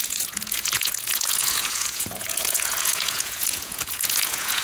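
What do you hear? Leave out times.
Hands kneading and stretching sticky glitter slime: irregular wet squishing and crackling with small pops as the slime pulls apart.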